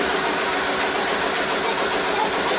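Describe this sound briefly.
Sawmill machinery running: steady mechanical noise from the saws and feed rollers, with a few held tones that shift in pitch a couple of times as different machines come into hearing.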